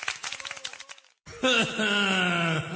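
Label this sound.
male voice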